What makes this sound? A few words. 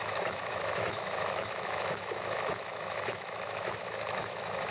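model engine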